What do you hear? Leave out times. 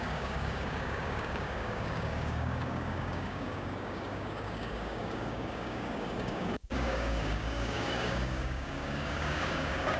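Road traffic: car engines running and passing on a street, with a steady low rumble throughout.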